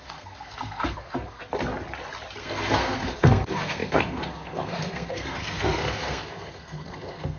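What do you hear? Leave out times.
Bathwater scooped up with a plastic container and poured over a dog in a bathtub, in repeated splashing pours.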